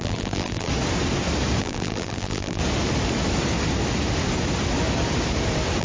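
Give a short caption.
Loud, steady roar of the waterfalls at Iguazú Falls: an even rush of falling water.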